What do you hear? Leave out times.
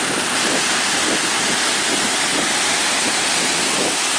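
Ocean surf breaking on a sandy beach: a steady, continuous rush of waves and whitewater.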